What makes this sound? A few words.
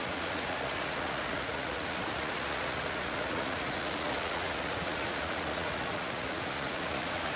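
bird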